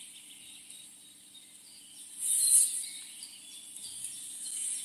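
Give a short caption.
Outdoor riverbank ambience: birds chirping and insects, with swelling rustles of someone walking through grass.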